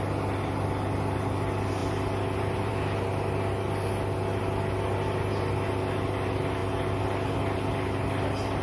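Steady, unchanging low machine hum with a few faint higher tones over it.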